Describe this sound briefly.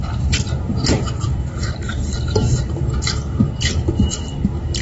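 Close-up chewing and mouth sounds of a person eating rice with salted fish by hand, with many small sharp clicks and smacks at irregular intervals over a steady low hum.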